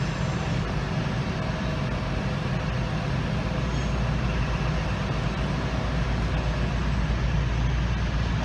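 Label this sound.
diesel train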